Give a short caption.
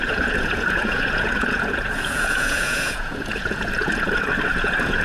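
Scuba regulator breathing heard underwater.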